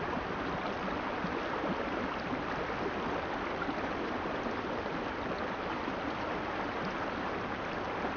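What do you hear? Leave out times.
Shallow, fast-flowing creek rippling over stones right at the microphone: a steady, even rush of water.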